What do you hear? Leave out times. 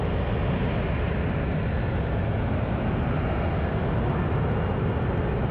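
F-35B jet running in short-takeoff/vertical-landing mode, its lift-fan door open, flying a slow low approach with gear down.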